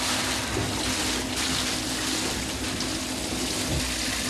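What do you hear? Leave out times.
Tap water running into a sink, with a few sharp knocks.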